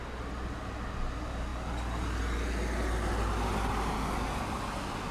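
A road vehicle passing outside: a low rumble that swells to its loudest a little past the middle and fades again.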